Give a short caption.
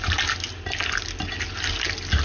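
A hand squishing and kneading raw chicken pieces in a wet marinade of masala powder and beaten egg: faint, irregular wet squelches and smacks.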